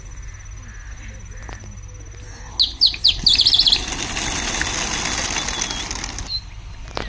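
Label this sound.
bird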